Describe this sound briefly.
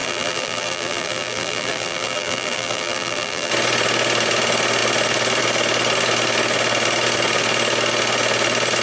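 8mm film projector running: a steady mechanical whir with a fast, even clatter and hum that does not change.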